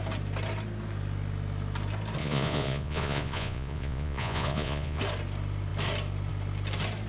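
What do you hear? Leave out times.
Bobcat E32 compact excavator's diesel engine running steadily while its bucket pries at a stone retaining wall, with irregular knocks, cracks and scrapes of stone blocks breaking loose and tumbling.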